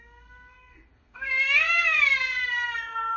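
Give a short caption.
A cat yowling in several long, drawn-out wails, each sliding slowly down in pitch.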